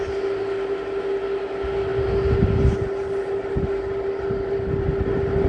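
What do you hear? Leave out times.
Typhoon wind gusting, with irregular low rumbles of wind buffeting the microphone. Under it runs a steady tone held at one pitch.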